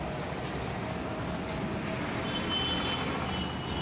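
Water running down a sandstone fountain and splashing into its basin, a steady rushing. A faint high, thin tone joins in about two and a half seconds in.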